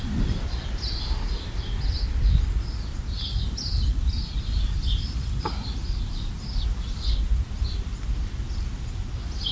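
Small birds chirping faintly, a steady run of short high notes, over a low rumble.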